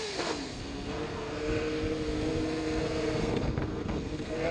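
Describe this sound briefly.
Several sportbike and dirt-bike engines revving up and down in a group.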